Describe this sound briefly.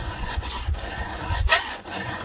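Round chainsaw file worked by hand across the cutters of a saw chain: several separate filing strokes, each cutting on the pull.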